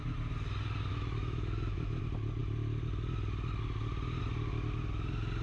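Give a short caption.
Triumph Street Triple RS 765 cc three-cylinder engine idling through a new Arrow exhaust.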